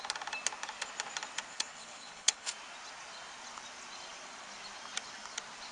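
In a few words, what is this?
clicks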